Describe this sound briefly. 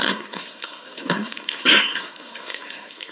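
A man eating rice and dal with his fingers from a steel plate: wet sounds of the food being mixed and eaten, with a few sharp clicks and short louder bursts.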